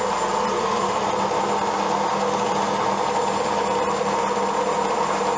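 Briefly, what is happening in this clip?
Old Zanussi front-loading washing machine running its spin cycle with a steady hum, its cabinet vibrating hard.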